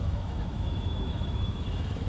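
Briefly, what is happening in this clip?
City street traffic noise: a steady low rumble of passing vehicles, with faint distant voices.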